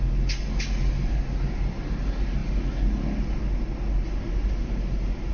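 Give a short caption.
Steady low road and engine rumble of a Mazda 3 driving in traffic.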